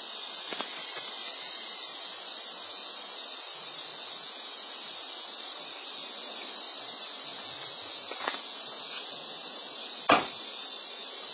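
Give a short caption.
Steady high-pitched chorus of insects.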